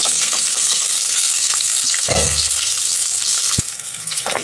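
Sliced onions and cumin seeds sizzling in hot mustard oil in a kadai, stirred with a flat spatula. A dull knock comes a little past two seconds in and a sharp click near four seconds, and the sizzle eases briefly near the end.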